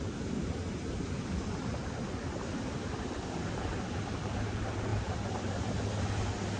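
Ocean surf breaking and washing up a sand-and-cobble beach: a steady rushing wash of water, with a low steady hum underneath from about three and a half seconds in.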